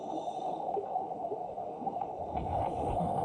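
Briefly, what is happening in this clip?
Scuba diver breathing through a regulator underwater: a steady muffled rumble of water noise.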